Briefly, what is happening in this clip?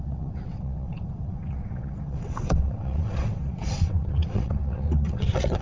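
Low steady rumble of a car idling, heard inside the cabin.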